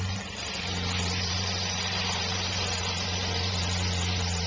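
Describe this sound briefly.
Vermeer stump grinder's engine running steadily as its cutter wheel grinds down a tree stump.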